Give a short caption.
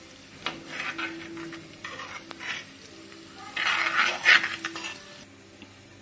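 Sliced garlic and green chillies sizzling in oil in a clay pot, stirred with a steel spoon that scrapes the pot in short strokes.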